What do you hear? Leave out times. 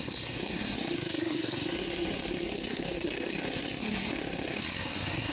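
Dirt bike engine running under load along a rough trail.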